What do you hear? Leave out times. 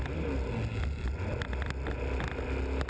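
Alfa Romeo Autodelta 2.5 V6 of a historic three-point racing hydroplane running hard at speed, loud and continuous, with wind rush on the bow-mounted microphone.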